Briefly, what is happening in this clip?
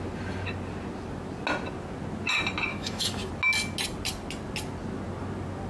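Cutlery and dishes clinking.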